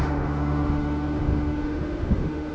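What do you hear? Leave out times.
A motor passing close by.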